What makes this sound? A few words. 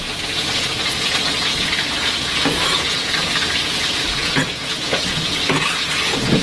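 knife chopping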